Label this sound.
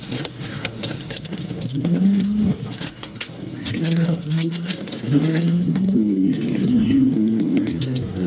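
car engine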